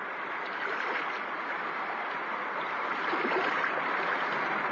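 Steady rushing noise from a tractor approaching along the road, growing slowly louder.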